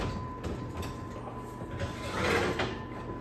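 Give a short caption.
Metal muffin tin and oven rack in a wall oven: a few light clinks as the tin goes in.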